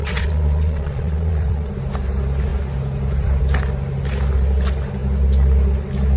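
Wind buffeting the microphone: a low rumble that swells and eases in gusts.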